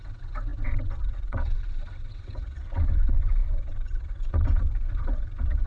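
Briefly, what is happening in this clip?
Sea water slapping and splashing against the hull and outriggers of a small drifting outrigger boat in irregular surges, over a steady low wind rumble.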